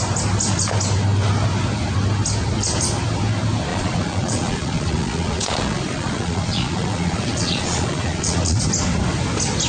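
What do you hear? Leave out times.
Small birds chirping in short, high bursts, in clusters throughout.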